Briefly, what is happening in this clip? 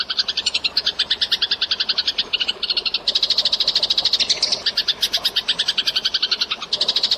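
Eurasian tree sparrows chattering in rapid, harsh runs of fighting calls, with running water mixed in underneath.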